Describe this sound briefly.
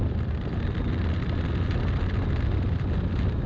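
Motorcycle riding at road speed.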